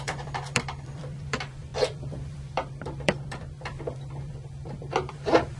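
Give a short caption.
Phillips screwdriver backing the screws out of a circuit breaker's molded front cover: irregular small clicks and scrapes of metal on plastic, over a steady low hum.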